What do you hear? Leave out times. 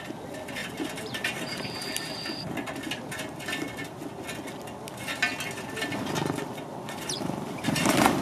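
Wings of house sparrows and a red-bellied woodpecker fluttering as they land on and leave a metal seed feeder.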